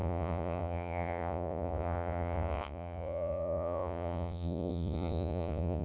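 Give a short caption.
Loud, steady wind rushing over the microphone of a camera on a selfie stick during a tandem paraglider flight.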